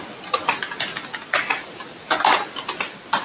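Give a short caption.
Keystrokes on a computer keyboard.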